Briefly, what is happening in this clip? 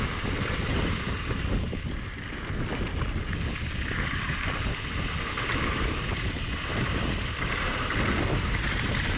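Wind buffeting the microphone of a mountain bike's handlebar camera, over the rumble and rattle of the bike rolling fast down a dirt trail.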